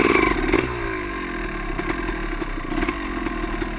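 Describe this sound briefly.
Dirt bike engine.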